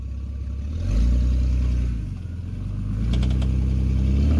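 Jeep Cherokee XJ engine revving hard under load in two pushes as the rig strains in mud, with a short clatter partway through the second. The driver takes it for the locker slipping.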